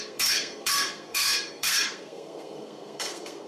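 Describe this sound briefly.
Hand hammer striking a red-hot railroad spike against an anvil as it is bent around a pin jig into a hook, each blow ringing. A few scattered blows come first.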